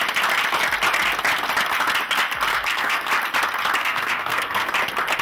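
A small group of people applauding: dense, steady hand-clapping that starts suddenly.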